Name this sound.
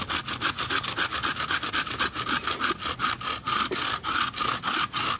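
bow saw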